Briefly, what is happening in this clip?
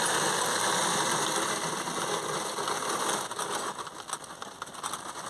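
H0 scale model steam locomotive running along the track, its small electric motor and gearing whirring with a fine clicking rattle of wheels on the rails. The sound grows loudest as the locomotive passes close.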